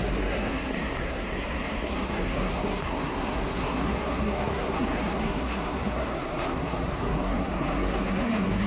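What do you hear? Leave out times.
Heavy diesel trucks passing along a highway, their engines making a steady low rumble with traffic noise.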